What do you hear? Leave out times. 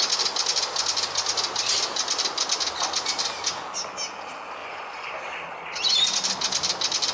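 Willie wagtail scolding.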